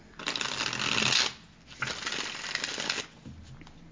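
A tarot deck shuffled by hand: two bursts of rapid card flicking, the first starting about half a second in and the second about two seconds in, each lasting a little over a second.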